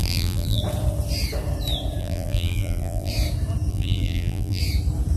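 Animal calls: a series of short, high notes falling in pitch, repeated about once or twice a second, over a steady low rumble.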